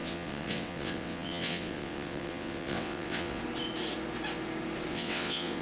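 Footsteps and small knocks on a kitchen floor over a steady electrical hum.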